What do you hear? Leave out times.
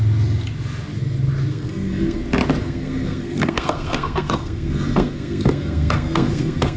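Water running and splashing from a sink tap while fish are cleaned and rinsed, with scattered clicks and knocks of hands and fish against the tub.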